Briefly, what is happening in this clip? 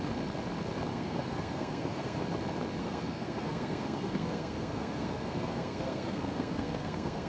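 Microlight trike's engine and pusher propeller running at steady cruise power, a constant drone with a few steady tones over it, mixed with wind rushing past the wing-mounted camera.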